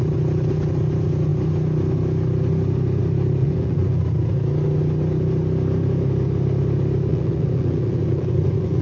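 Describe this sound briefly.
ATV engine running steadily at an even speed while being ridden.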